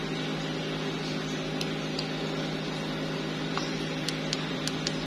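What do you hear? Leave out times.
Steady machine hum with a low drone of a few fixed pitches, like a fan or air conditioner running.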